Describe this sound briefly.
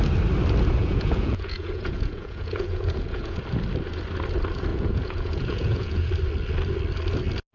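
Wind buffeting an action camera's microphone while a gravel bike rolls along a dirt road.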